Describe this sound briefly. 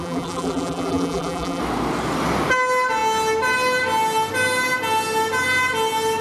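A heavy diesel fire truck passes close, its engine and tyres rumbling. After a brief drop, a fire truck's two-tone siren sounds, alternating steadily between a high and a low note.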